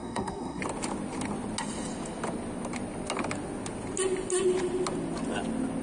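A few separate sharp plastic clicks and taps as a connector is handled and pressed in a car's engine-bay fuse and relay box, the sharpest about two seconds in, over a steady low background.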